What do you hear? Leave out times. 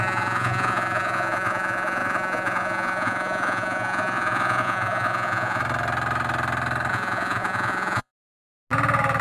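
Diesel power weeder engine running steadily while the machine tills through weedy ground between plant rows.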